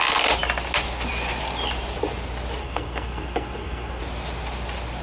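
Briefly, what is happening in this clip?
Dry raffia and twine rustling and crackling as the twine is knotted by hand.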